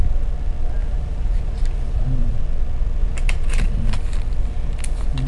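Steady low hum and rumble, with a few light clicks in the second half and brief faint low murmurs.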